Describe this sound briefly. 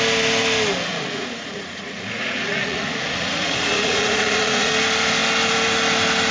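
Nissan 4x4's engine revving hard as it churns through a deep pit of mud and water, over the noise of spinning tyres and churned mud.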